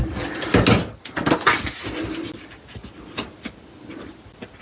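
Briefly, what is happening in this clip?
Paper handling: a white cardstock panel is picked up, laid onto a card base and pressed down, with rustling and soft taps against the table. It comes in a few short bursts.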